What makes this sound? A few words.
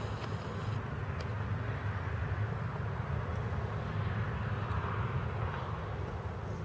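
ambient noise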